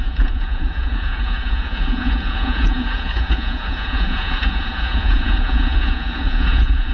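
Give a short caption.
Dog sled running along a packed snow trail behind its team: a steady rushing, rumbling noise of the runners over the snow, with a few sharp clicks and knocks from the sled scattered through.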